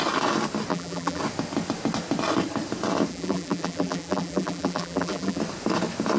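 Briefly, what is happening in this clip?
Short scratching strokes on a carpet, repeated in runs.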